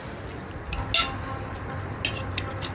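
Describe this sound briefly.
Knife and fork clinking against a china plate while cutting grilled kabab koobideh: a few sharp clinks with a short ring.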